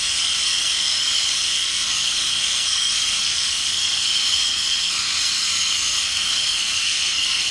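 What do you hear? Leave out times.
Handheld gas torch burning with a steady hiss, held on a leaking, water-wet pipe joint to heat it for soldering.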